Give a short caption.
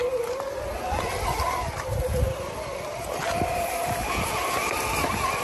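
1/10-scale RC rock crawler's electric motor and gears whining, the pitch rising and falling again and again with the throttle as it climbs over rock, with low knocks and crunches of the tyres and chassis on the rocks and a couple of sharp clicks.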